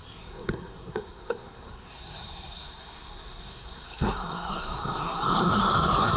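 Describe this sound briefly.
Propane torch played on aluminium beer and soda cans.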